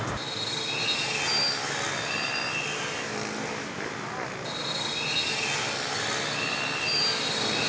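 Motorbike engines and road noise heard from a moving motorbike, with short high squeals recurring every second or so.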